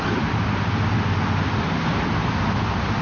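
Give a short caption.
Axial SCX10 scale RC crawler's electric motor and geared drivetrain whirring steadily as the truck crawls over tree roots.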